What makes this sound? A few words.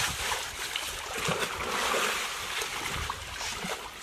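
splashing water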